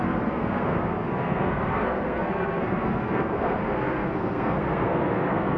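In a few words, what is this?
jet engine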